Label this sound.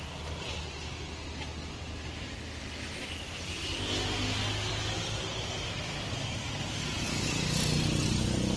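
vehicle engine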